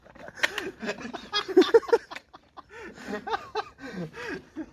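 Men laughing and talking indistinctly.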